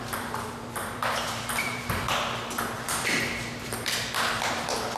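Table tennis rally: a table tennis ball clicking against the paddles and bouncing on the table, about two to three sharp clicks a second.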